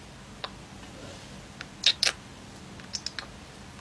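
A few faint clicks and taps from a glass dropper being drawn out of a glass serum bottle and handled, the clearest two about two seconds in.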